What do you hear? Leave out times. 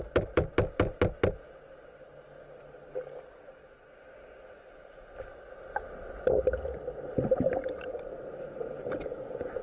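Underwater sound with a steady hum, broken by sharp knocks.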